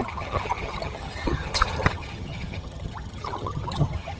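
Water lapping and splashing lightly against a fishing kayak, with scattered clicks and knocks of rod and reel handling: a sharp click about two seconds in and a duller thump near the end.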